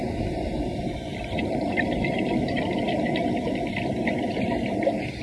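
Water pouring from a plastic gallon jug into a stainless steel pot: a steady low splashing fill.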